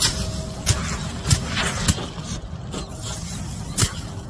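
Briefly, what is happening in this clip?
Dried perilla plants being threshed by beating them with a long metal pole on a tarp.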